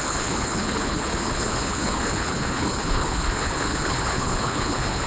Shilin District, Taipei - The sound of water
in the Park, The sound of water, Sony PCM D50+ Soundman OKM II
台北市 (Taipei City), 中華民國, 23 June, ~07:00